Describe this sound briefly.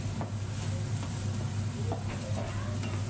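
Vegetables sizzling in two non-stick frying pans while wooden spatulas stir them.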